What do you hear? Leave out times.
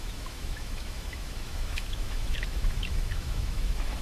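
Water trickling and splashing as a freshly gutted grunt is rinsed and scraped clean by hand in shallow water, with wind rumbling on the microphone.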